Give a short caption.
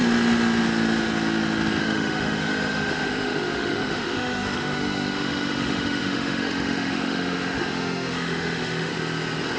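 Motorcycle engine under way.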